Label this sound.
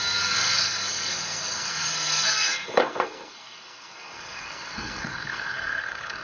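circular saw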